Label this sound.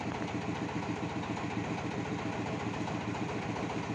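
engine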